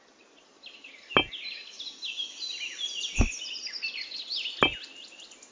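Three sharp knocks, about a second and a half apart, as miniature clay bricks are set down by hand, over birds chirping and twittering; a high, fast insect trill builds in near the end.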